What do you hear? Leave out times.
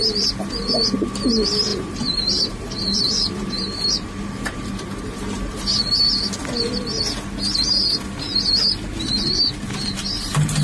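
Many domestic pigeons cooing together in a loft, with a few wing flaps.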